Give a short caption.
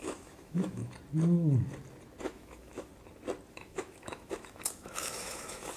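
A person biting into and chewing a fried, crumb-coated cheese corndog close to the microphone: repeated crunchy bites and chewing.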